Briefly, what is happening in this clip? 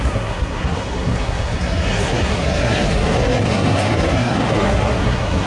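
Small sea waves breaking and washing up a pebble beach.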